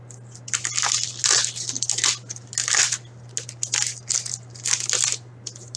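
Foil wrapper of a hockey card pack being handled and torn open: a run of irregular crackling rustles, starting about half a second in.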